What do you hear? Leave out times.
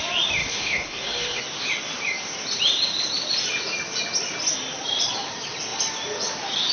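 Many small birds chirping and twittering in quick, overlapping short calls, with a couple of faint low thuds.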